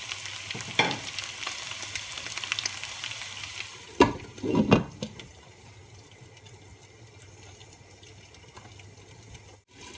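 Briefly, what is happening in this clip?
Oxtail pieces sizzling in hot oil with onion and garlic as they are sautéed, stirred with a wooden spoon that knocks against the pot now and then.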